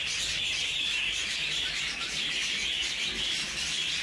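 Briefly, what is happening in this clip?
A flock of budgerigars chattering and chirping continuously, a dense, busy twitter with no breaks.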